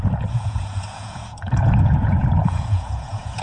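Scuba diver breathing through a regulator underwater: an even hiss on each inhalation, with a gurgling rumble of exhaled bubbles about one and a half seconds in.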